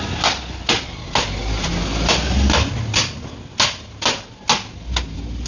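Wet clothes slapped hard against a stone washing slab in hand laundry, a sharp smack about twice a second, eleven or so strikes.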